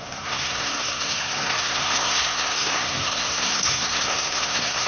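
A daikon spring roll lowered into hot oil in a wok, the oil sizzling up about a quarter-second in and crackling louder and steadily, with one sharp pop partway through.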